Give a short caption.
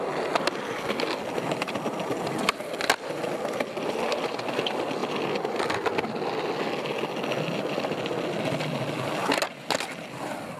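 Skateboard wheels rolling steadily over smooth stone paving, broken by several sharp clacks of the board striking the ground.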